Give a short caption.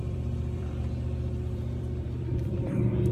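Inboard engine of a 2013 Tige RZ2 wakeboard boat running steadily at idle on its trailer, after about 15 to 20 minutes of running.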